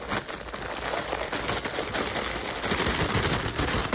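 Clear plastic packaging bag crinkling steadily as hands handle it and open it.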